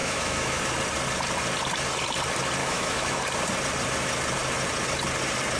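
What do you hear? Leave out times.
Toyota RAV4 2.5-litre four-cylinder engine idling steadily while its transmission pumps old fluid out through a hose into a plastic tub during a fluid flush.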